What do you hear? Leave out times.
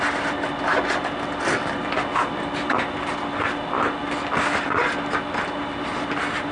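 Hands working a Maxxis Raze tyre's bead onto a bicycle rim, rubber rubbing and scraping on the rim with irregular sharp clicks and snaps, some from a plastic tyre lever. A faint steady hum runs underneath.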